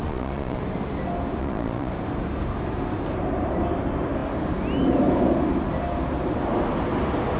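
Airbus A380 airliner passing overhead: a steady, distant low jet rumble that swells a little about five seconds in. A brief high chirp cuts in just before the swell.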